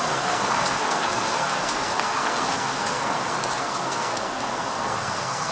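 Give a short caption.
Wind gusting through a broadleaf forest canopy.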